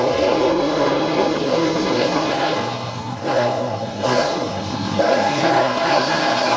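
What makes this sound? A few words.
train horn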